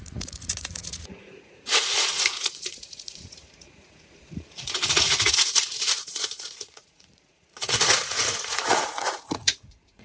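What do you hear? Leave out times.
Objects cracking, crackling and scraping as they are crushed under a car's tyres, in a run of short passages that start and stop abruptly.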